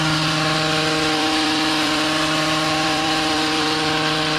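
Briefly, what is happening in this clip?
Stihl HS56C gas hedge trimmer's small two-stroke engine running at full throttle while cutting a shrub.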